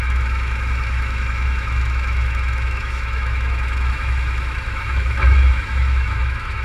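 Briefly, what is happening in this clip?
ATV engine running steadily at low speed while the quad wades through deep water.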